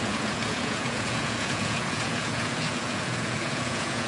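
Model trains running on the layout: a steady mix of motor whir and wheels rolling over the rails.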